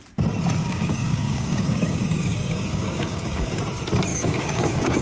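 Children's electric ride-on toy tractor driving along a garden path: its motor and gearbox running, with the plastic wheels rumbling over the ground. It starts abruptly just after the beginning, with a few knocks and a high whine coming in about four seconds in.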